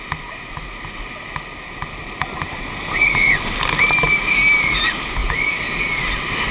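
Whitewater rapid rushing around an inflatable raft, with a few sharp knocks in the first half. About three seconds in the water gets louder as the raft runs the rapid, and three short, high, held tones sound over it.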